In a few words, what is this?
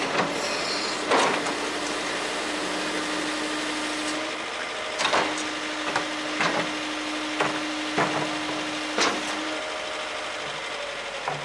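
garbage truck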